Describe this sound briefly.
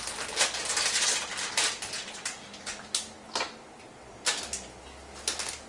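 Kitchen handling noises: scattered knocks and clatters of utensils and dishes on a countertop.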